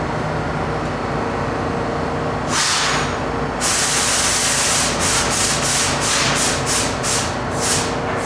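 R62A subway car standing with its equipment humming steadily, as compressed air hisses out: a sharp hiss about two and a half seconds in, a longer hiss about a second later, then a run of short hisses roughly twice a second.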